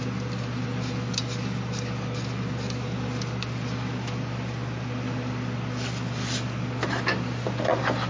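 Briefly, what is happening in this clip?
Steady low hum in the background, with a few faint metallic clicks and clinks from a bolt, washer and tools being handled by hand.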